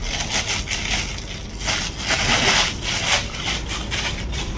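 A thin clear plastic bag crinkling and rustling as a handheld microphone is pulled out of it and the wrapping is handled. The crackling comes in irregular bursts and is loudest about one and a half to three seconds in.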